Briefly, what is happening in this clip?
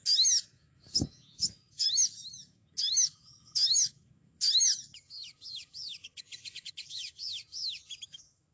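Female olive-backed sunbird calling: sharp, high chips repeated in quick series, broken by stretches of rapid twittering.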